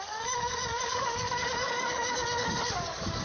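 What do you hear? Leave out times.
RC hydroplane's brushless electric motor (4074-size, 1400KV on 6S) whining as the boat runs.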